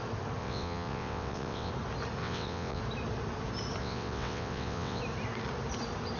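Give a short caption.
Honey bees humming steadily from an opened hive with its frames exposed, the continuous buzz of the colony.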